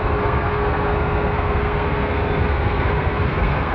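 Boeing 747-8F freighter's GEnx jet engines running at taxi power: a steady rushing noise with one constant tone running through it.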